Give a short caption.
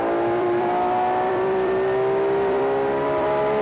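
Porsche 911 GT3 R race car's naturally aspirated flat-six engine heard onboard at racing speed.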